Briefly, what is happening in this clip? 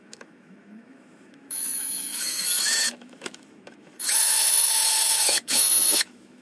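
Cordless drill running in three bursts with a steady whine.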